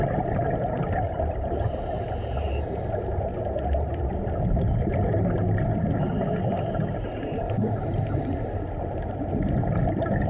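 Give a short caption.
Underwater recording of a scuba diver's regulator breathing.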